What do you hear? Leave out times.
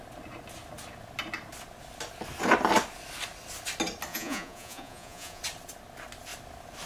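Motorcycle handlebars and their metal clamp parts clinking and knocking as the bars are set into the top clamp and the clamp is fitted by hand.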